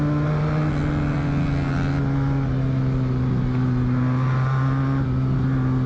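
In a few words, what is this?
motorcycle engine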